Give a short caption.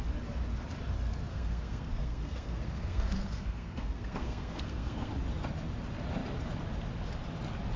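Steady low rumble of city street and traffic noise heard from a moving bicycle, with a few faint clicks and ticks.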